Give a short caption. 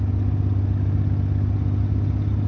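Vehicle engine running steadily with a strong low hum.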